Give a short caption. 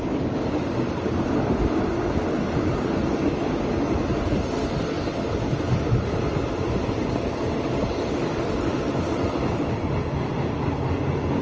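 Passenger train running, heard from an open coach window: a steady rumble of the wheels on the rails with rushing air.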